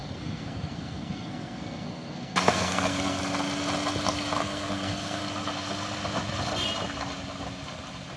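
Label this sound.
car engine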